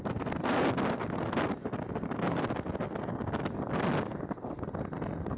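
Wind buffeting the microphone of a moving motorcycle on a dirt road, with the bike's engine and tyre noise underneath. Louder gusts about half a second in and about three and a half seconds in.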